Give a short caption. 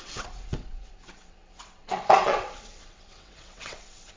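Hands handling and opening a cardboard trading-card box: the box knocks several times against the table, and cardboard rubs and scrapes as the inner box is slid out and handled.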